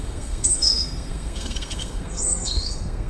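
Small songbirds singing in short high whistled notes, some sliding down in pitch, with a brief buzzy trill, over a steady low rumble.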